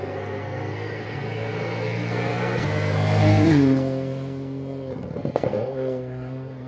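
Ford Fiesta rally car approaching at full throttle and passing close by, loudest about three and a half seconds in, with its engine note dropping in pitch as it goes past. A quick series of sharp cracks follows a couple of seconds later.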